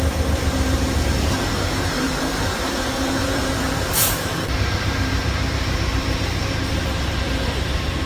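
Amtrak passenger train running, with a steady low rumble and hum. A short sharp hiss comes about three and a half seconds in.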